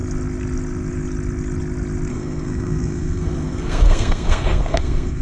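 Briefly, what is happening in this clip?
Steady motor hum holding a few even tones.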